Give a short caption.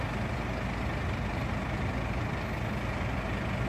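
Street traffic with buses and cars passing close by, their engines and tyres giving a steady rumble.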